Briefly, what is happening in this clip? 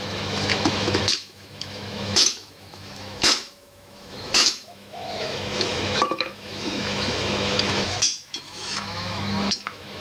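Hammer blows on a red-hot 52100 bearing-steel parang blade against a steel anvil block during hand forging.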